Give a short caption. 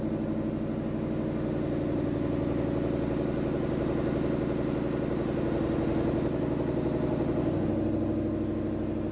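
Ford Mustang engine started after sitting for a month.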